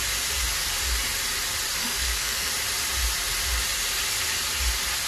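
King prawns frying in olive oil in a non-stick frying pan, a steady sizzling hiss.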